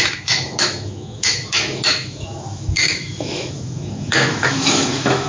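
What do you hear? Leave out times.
Metal spatula knocking and scraping against a metal kadai while mixing oil into a radish-and-carrot pickle.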